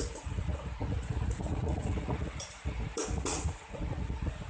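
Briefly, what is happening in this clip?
Steel surgical dissecting scissors being worked open and shut, the blades giving a string of short metallic snips and clicks.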